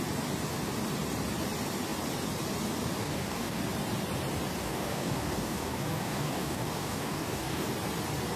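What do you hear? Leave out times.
Floodwater torrent rushing down a street.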